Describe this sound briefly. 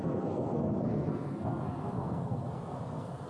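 Dense rushing noise with a deep rumble.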